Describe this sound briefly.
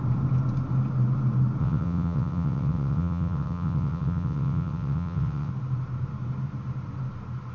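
Car road and engine noise heard from inside the cabin while driving.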